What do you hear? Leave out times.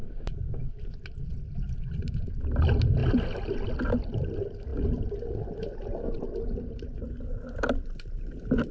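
Underwater sound picked up by a GoPro in its waterproof housing: a steady muffled rumble of water and the diver's movement, with a few sharp clicks.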